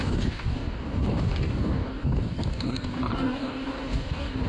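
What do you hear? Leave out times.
Wind buffeting the microphone over the rumble of mountain-bike tyres rolling on a dirt trail, with scattered rattles and clicks from the bike.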